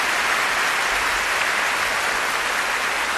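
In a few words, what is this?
applause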